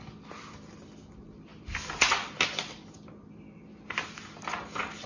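Pages of a hardcover picture book being turned and the book handled: paper rustling with small clicks and knocks, in a few short bursts, the loudest about one and a half to two and a half seconds in.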